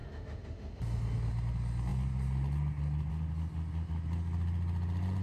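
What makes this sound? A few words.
diesel truck engine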